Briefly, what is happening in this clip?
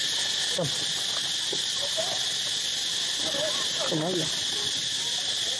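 Steady, high-pitched insect chorus that holds without a break. A few short, sharp sounds come through it.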